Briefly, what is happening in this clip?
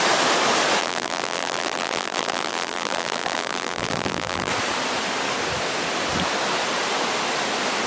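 Mountain stream rushing and splashing over rocks in small cascades, a steady loud rush of water.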